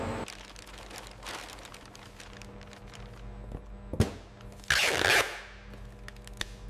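Clear packing tape pulled off its roll to seal a cardboard box, heard as a loud tearing screech a little past halfway and again near the end, with paper crinkling and light knocks in between.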